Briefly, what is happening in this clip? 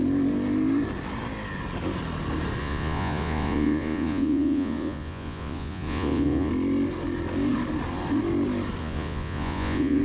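Off-road racing engines revving hard and backing off again and again.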